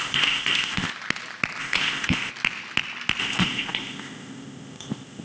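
Audience applause dying away, led by one person clapping steadily close by at about three claps a second; the clapping stops about three and a half seconds in.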